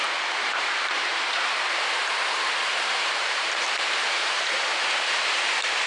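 Heavy rain falling steadily: an even hiss, with a few sharper ticks of single drops.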